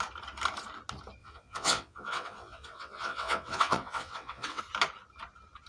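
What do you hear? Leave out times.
Irregular clicks, taps and knocks of hands handling the plastic chassis, circuit boards and cables of an opened home theatre unit.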